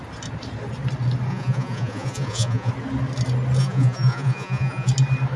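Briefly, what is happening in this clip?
Bicycle rattling and clicking as it rides over a sidewalk.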